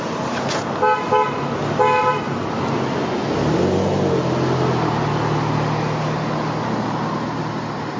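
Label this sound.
vehicle horn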